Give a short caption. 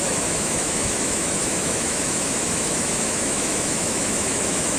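Steady rushing of a mountain stream running over rocks and into stone-lined pools.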